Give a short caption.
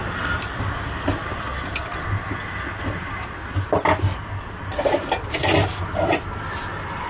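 Scattered clicks and plastic creaks from a screwdriver prying at a vacuum cleaner's plastic housing. Tools rattle as one screwdriver is swapped for another.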